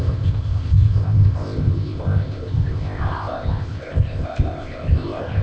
sonntags morgens um 10:00 Uhr - akustische hochstimmung in der von zwei gastronomien bestimmten engen kleinen gasse.
soundmap nrw: social ambiences, art places and topographic field recordings
altstadt, hühnergasse